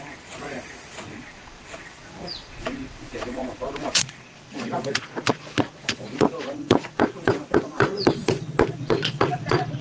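Heavy stone pestle pounding curry paste in a stone mortar: dull, wet thuds at a steady rhythm of about three strokes a second, starting about halfway through.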